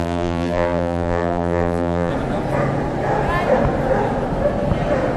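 Many voices chattering in a large, echoing exhibition hall, with dogs barking and yipping among them.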